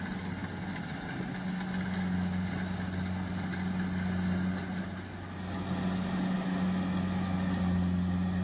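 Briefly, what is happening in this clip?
Kubota DC-70 Plus rice combine harvester running under load while cutting and threshing rice: a steady, loud diesel engine drone with the whir of the threshing machinery.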